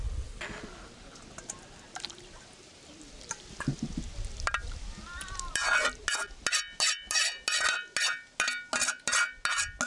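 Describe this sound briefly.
A spoon stirs a minced-meat sauce frying in a metal pan, with sizzling and frequent clinks and scrapes against the pan.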